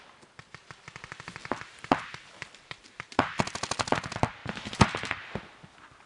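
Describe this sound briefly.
Paintball markers firing in rapid strings of sharp pops, several runs of shots with short gaps between them.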